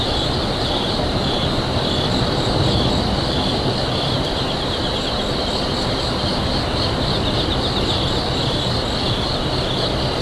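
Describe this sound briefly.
A steady chorus of night insects trilling in a fast, even pulse. A fainter, higher chirp comes in short repeated groups, over a low steady background rumble.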